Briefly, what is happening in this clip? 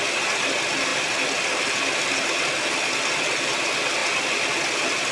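Electric mixer running steadily at constant speed, its beaters whipping eggs, sugar and SP emulsifier into a foamy batter. It is a continuous motor whine with a strong high tone.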